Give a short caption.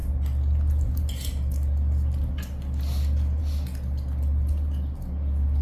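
A steady low hum with scattered light clicks and taps of a metal fork against china plates as young monkeys are hand-fed noodles.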